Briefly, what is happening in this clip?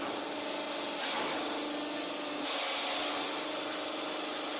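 Hydraulic press block-making machine running: a steady mechanical hum holding two low tones.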